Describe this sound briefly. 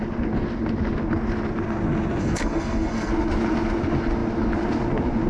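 A small motor humming steadily on two held tones over a low rumble, having just risen in pitch.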